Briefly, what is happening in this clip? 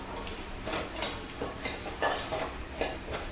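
Steel spatula stirring and scraping masala in a stainless steel pan.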